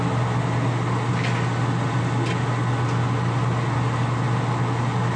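A steady low hum of a running machine or fan, with a couple of faint ticks.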